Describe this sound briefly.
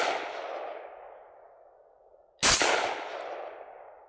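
Rifle shots: six single shots.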